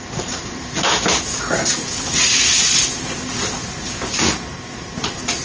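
A few sharp knocks and clicks, with a short rustle about two seconds in: someone handling things and moving about off to the side.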